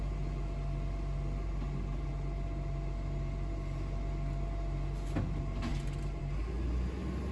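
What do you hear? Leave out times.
Garbage truck's diesel engine heard from inside the cab, running steadily with a thin steady whine.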